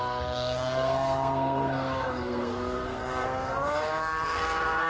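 Quarter-scale Yak 54 RC plane's 26 cc single-cylinder two-stroke petrol engine (CRRC Pro GF26i) and propeller in flight. Its note holds, falls a little after about two seconds, then climbs higher near the end.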